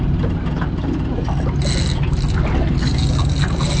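Small outboard motor idling steadily on an aluminium boat, with water sloshing against the hull and scattered faint clicks from a spinning reel being worked.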